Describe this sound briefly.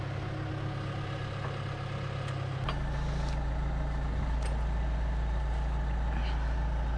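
A construction lift's engine running steadily.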